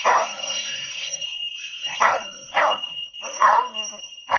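Pembroke Welsh corgi barking four times, with a steady high-pitched tone sounding underneath that stops at a sharp click near the end.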